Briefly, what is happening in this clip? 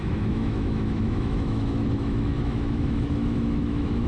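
Brixton motorcycle engine running along at road speed over a steady low rush.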